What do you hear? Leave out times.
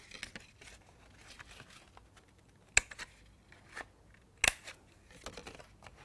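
Handheld paper corner punch snipping the corners off cardstock.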